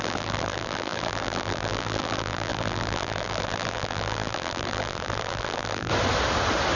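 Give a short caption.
Lake Erie waves breaking and washing onto the beach in a steady rush of surf, with a low rumble that comes and goes underneath.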